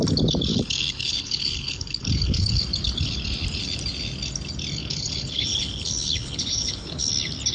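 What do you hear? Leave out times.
Continuous high-pitched chirping of birds and insects, with a few short low muffled bumps.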